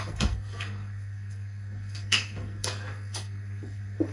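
Marker pen writing on a small handheld whiteboard: a scattering of short, sharp strokes and taps, over a steady low hum.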